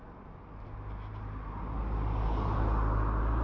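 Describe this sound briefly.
A car passing close alongside.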